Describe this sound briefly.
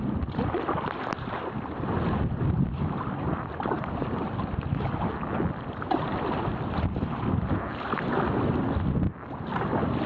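Strong wind buffeting the microphone over rough sea water splashing around a sea kayak, the noise rising and falling in gusts.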